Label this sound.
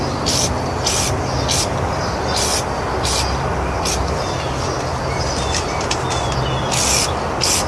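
aerosol spray can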